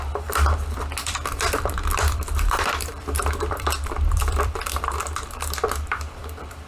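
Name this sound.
plastic packaging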